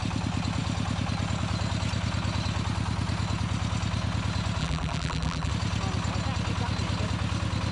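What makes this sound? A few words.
drilling rig engine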